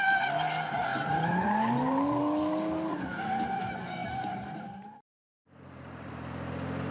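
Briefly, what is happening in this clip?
Drift car engines revving, rising and falling in pitch, with tire squeal.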